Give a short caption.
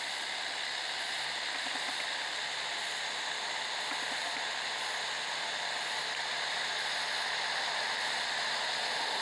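John Deere 6320 tractor's diesel engine working under load as it pulls a four-furrow plough through the soil, growing steadily louder as it approaches.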